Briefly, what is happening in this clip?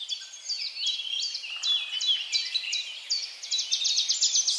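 Small birds chirping and singing in quick, high, repeated notes.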